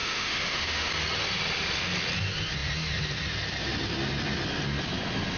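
Cordless drill boring a hole through a wooden floorboard, its motor running steadily under load without a break.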